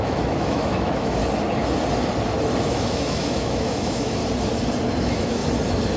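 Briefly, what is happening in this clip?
Vintage IND R1-9 subway car running at speed through a tunnel, heard from inside the front car: a steady, loud running noise of wheels and motors.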